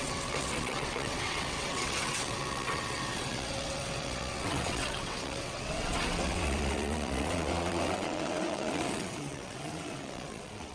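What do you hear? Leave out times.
Isuzu side-loader garbage truck running.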